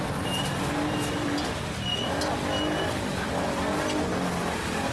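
Motorbike engines running and revving close by, their pitch rising and falling over a steady background of street noise.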